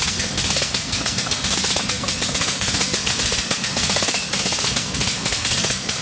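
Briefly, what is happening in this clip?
Le Rhône rotary engine running after a hand-prop start, its cylinders firing as a rapid, uneven string of sharp exhaust pops at a steady speed.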